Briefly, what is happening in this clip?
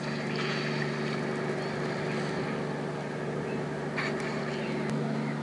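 Whale-watching boat's engine droning steadily at an even pitch.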